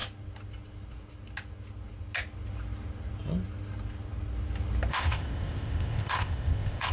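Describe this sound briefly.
Sharp plastic clicks and clacks from a 3D-printed iris valve being turned and handled.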